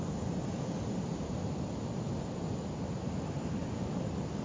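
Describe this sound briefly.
Heavy storm surf breaking on a rocky shore, a steady low rumble of waves with no single crash standing out, mixed with wind noise on the microphone.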